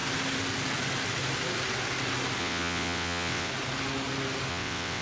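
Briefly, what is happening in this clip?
HO-scale model freight train of covered hoppers rolling past on the track.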